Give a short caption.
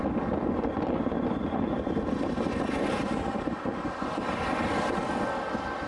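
Freight cars of a mixed freight train rolling past close by: a steady noise of steel wheels running on the rails, with faint steady tones running through it.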